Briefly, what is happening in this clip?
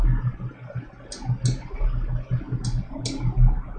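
Computer mouse clicking: a dozen or so sharp clicks at irregular intervals, some in quick pairs, over a steady low hum.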